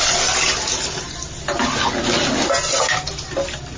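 A metal ladle stirs tomato rasam in a metal pot, scraping, with a few sharp knocks against the pot about three seconds in. A hiss fades away in the first second.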